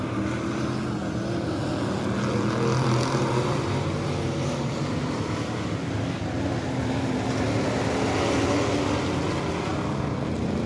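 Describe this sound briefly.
Several Bomber-class dirt-track stock car engines running at race speed around the oval, the sound swelling and easing as the pack comes by.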